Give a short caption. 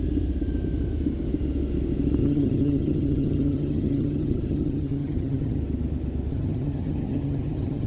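Triumph Scrambler 900's parallel-twin engine through an aftermarket ZARD exhaust, riding in city traffic.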